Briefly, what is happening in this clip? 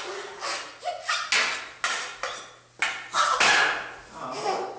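Repeated knocks and clatters of a toy hockey stick on a bare concrete floor, each dying away quickly, mixed with a toddler's short squeals and babble.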